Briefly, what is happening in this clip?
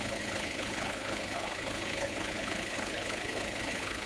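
Forklift engine idling steadily with a constant low hum, with a murmur of voices underneath.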